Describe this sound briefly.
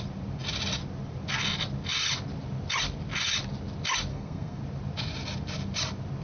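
Sub-micro 9-gram servos on the elevator and rudder of a foam RC model plane, driven back and forth in short moves that make brief whirring bursts at irregular intervals, over a steady low hum.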